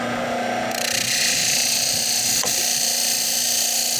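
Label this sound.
room tone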